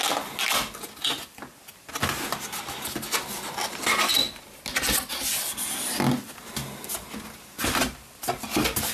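Cardboard box being opened by hand: the top flaps are pulled up and folded back, with scraping and rustling of card on card and irregular sharp knocks.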